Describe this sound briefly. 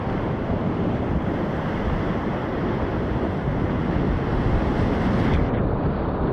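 Whitewater rapid rushing and crashing around a kayak, heard close up from a camera on the boat: a loud, steady churn of foaming water, with spray and water washing over the bow and onto the microphone.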